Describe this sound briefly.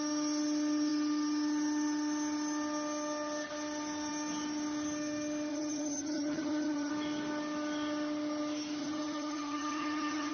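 The spindles of a four-spindle SA-1325W wood CNC router routing wood panels give off a steady high-pitched whine.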